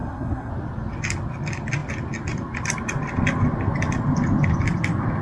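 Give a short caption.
A cat chewing fish scraps from a plastic tray.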